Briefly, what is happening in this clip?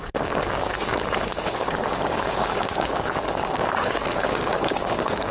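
A wok of soup boiling over a wood fire, an even bubbling hiss with occasional ladle and bowl clicks.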